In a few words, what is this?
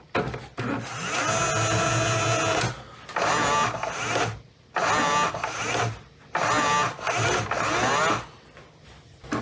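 filament feeder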